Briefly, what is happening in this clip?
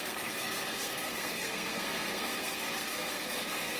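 Paint spray gun hissing steadily as it sprays, over the steady hum of an air compressor running to supply it.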